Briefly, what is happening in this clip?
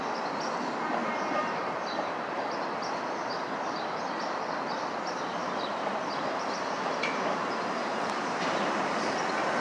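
Steady rolling noise of a slow Union Pacific manifest freight train passing, with many short high chirps scattered over it.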